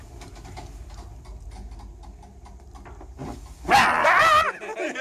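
A man gives a short, loud, warbling dog-like howl, under a second long, about four seconds in. Underneath, the lift car keeps up a low steady hum.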